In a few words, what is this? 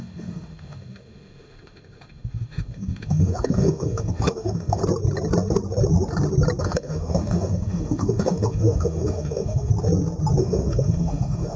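water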